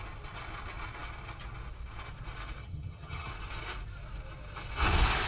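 Loose anar (fountain firecracker) gunpowder, lit with a lighter, fizzing and smoking, then about five seconds in flaring up with a sudden loud rushing hiss as it throws out sparks.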